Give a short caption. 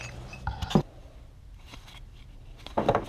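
Steel tomahawk heads being handled, with a few sharp metallic clinks and knocks as they touch each other or the table.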